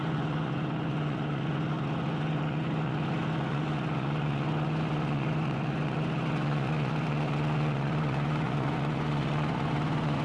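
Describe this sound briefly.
International 1468 tractor's 9-litre naturally aspirated IH DV550 V8 diesel running steadily under load, pulling a six-bottom moldboard plow.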